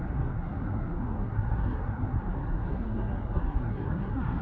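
Steady road and tyre noise with engine hum inside a car cabin at highway speed. The sound cuts out abruptly near the end.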